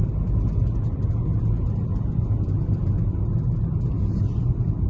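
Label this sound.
car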